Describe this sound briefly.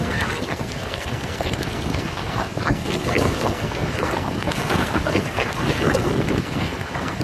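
Mallard ducks quacking now and then over a steady rush of wind noise.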